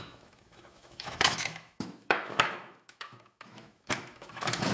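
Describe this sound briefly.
Hard plastic housing of a Black+Decker hedge trimmer being handled and pried apart with a flathead screwdriver: irregular clicks, knocks and rattles, a few of them sharper and louder.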